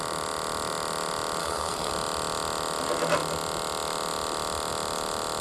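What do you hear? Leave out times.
A steady, unchanging hum.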